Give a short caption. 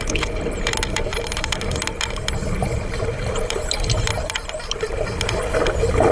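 Water rushing and gurgling around an underwater camera as the swimmer is towed behind a boat, louder in surges, with a faint steady hum underneath and scattered crackling clicks.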